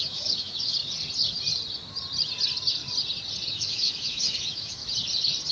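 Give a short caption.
Dense, unbroken chorus of many small birds chirping, high-pitched and steady.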